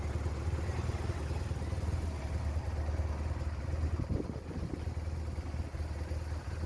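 A team car and a motorcycle in a cycling race convoy driving past through a roundabout, engines running, over a steady low rumble.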